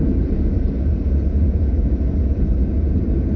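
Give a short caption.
Steady low road and engine rumble of a car driving along, heard from inside the cabin.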